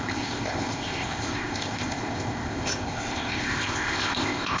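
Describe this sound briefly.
Raw pork pieces being worked in a liquid marinade in a metal bowl: irregular wet squelches and splashes.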